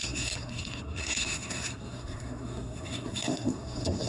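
Thin plastic film crinkling and crackling as it is peeled and pulled around a hard plastic earbud charging case. Sharp crackles come in short clusters near the start and again about one and a half seconds in, with a quieter stretch before more crackling near the end.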